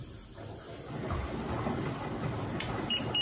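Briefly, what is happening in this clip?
Beko front-loading washing machine running a cold wash with its heater broken.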